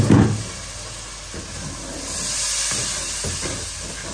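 Curry base of onions and ground spices hissing and sizzling in a pot, with a splash of hot water just added to the too-dry spices so they don't burn, as it is stirred with a wooden spatula. Two loud knocks right at the start.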